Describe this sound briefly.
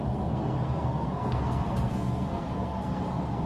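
Kawasaki C151 metro train with permanent-magnet synchronous motor propulsion running between stations, heard from inside the carriage: steady running rumble with a held tone from the drive.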